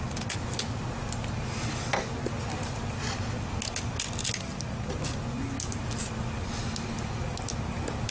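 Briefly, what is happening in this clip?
Blind Horse Knives Bushcrafter steel blade cutting a notch into a wooden stick: irregular short scrapes and clicks as it bites and shaves, some in quick clusters, over a steady low background rumble.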